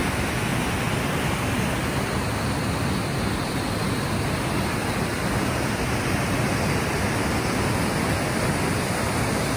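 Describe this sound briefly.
Small waterfall on a mountain stream, water pouring steadily between boulders: an even, continuous rush of falling water.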